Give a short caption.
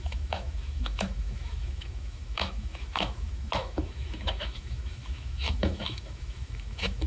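Thick red slime squeezed, pressed and folded by hand, giving off irregular sharp clicks and pops, a few of them noticeably louder. A low steady hum runs underneath.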